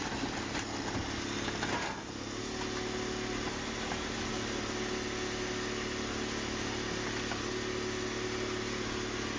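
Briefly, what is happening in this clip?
A car crusher's engine runs steadily, driving the hydraulic press as the lid bears down on half of a 1967 Chevy C10 pickup stacked on a sedan.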